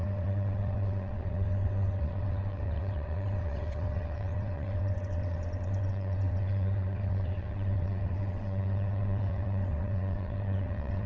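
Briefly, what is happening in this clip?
River towboat's diesel engines pushing a tow of loaded coal barges.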